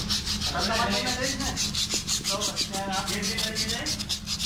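Abrasive paper rubbed hard back and forth on an induction motor's steel rotor shaft beside the bearing, scouring off rust in quick, even strokes of about six a second.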